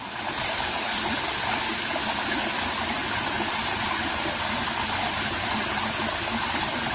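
Small stream running steadily, water trickling over stones in a shallow cascade, with a thin steady high whine above it.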